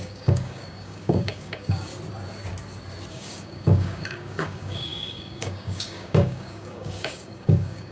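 Wooden rolling pin rolling out puri dough on a tiled countertop: short dull knocks roughly every half second to second and a half as the pin is pushed back and forth, with the loudest knock a little after the middle.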